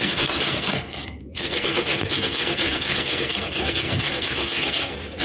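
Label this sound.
potato masher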